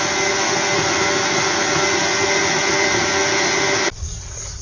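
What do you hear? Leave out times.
KitchenAid Artisan stand mixer running with its flat beater, cutting cold butter into flour and grated cheese for pastry dough, with a steady motor sound and the rattle of the beater in the steel bowl.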